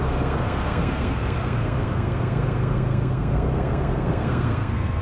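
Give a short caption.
Motorcycle running steadily through city traffic: a constant low engine drone under wind rushing over the microphone.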